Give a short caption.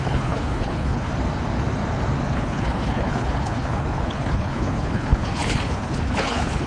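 Steady rumble of a jet airliner flying low overhead on its landing approach, over the rushing of the flood-swollen river.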